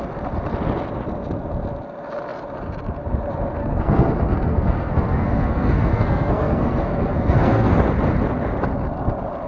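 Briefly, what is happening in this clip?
Longboard wheels rolling over asphalt, mixed with wind buffeting the microphone as the sail-powered board moves.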